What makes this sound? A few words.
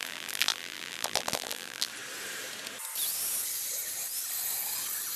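metal tubing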